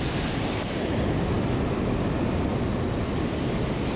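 Wind buffeting the microphone: a loud, steady rushing noise with a jittery low rumble, its upper hiss dulling for a couple of seconds in the middle.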